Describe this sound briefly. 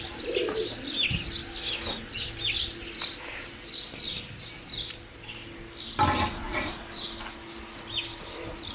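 Domestic pigeons cooing, with many quick high bird chirps going on all through.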